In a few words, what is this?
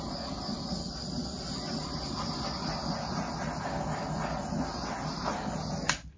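butane torch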